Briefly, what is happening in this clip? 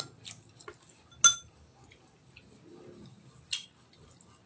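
A person eating rice and octopus by hand, with quiet chewing and mouth sounds.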